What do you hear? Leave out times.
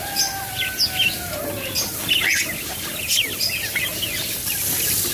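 Budgerigars chirping: many short, quick chirps scattered throughout.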